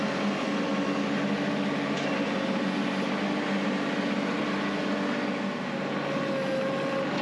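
Compact tractor engine running steadily with an even hum, heard from the operator's seat.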